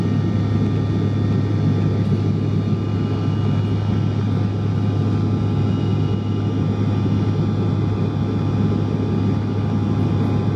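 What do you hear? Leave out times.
Steady cabin noise of a Bombardier CRJ-700 regional jet in its climb after takeoff: the drone of its rear-mounted General Electric CF34 turbofans and the airflow around the fuselage, heard from inside the cabin, with a strong low hum and faint steady whining tones above it.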